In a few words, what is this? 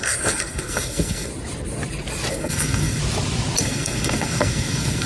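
car battery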